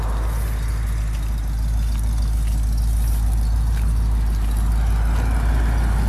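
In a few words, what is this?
truck engine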